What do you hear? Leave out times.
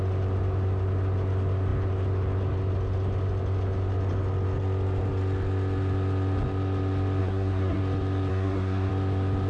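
Small outboard motor running steadily at speed, a constant hum of engine tones with water and wind noise.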